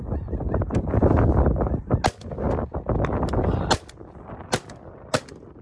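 Several shotgun shots fired at passing snow geese, coming in quick succession over a loud, dense rush of noise in the first few seconds, then two more single shots about half a second apart near the end.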